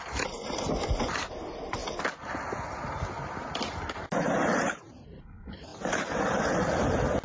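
Skateboard wheels rolling on smooth concrete, broken by a series of sharp clacks as the board's tail pops and the board lands during flatground tricks. The rolling drops away briefly in the middle, then resumes.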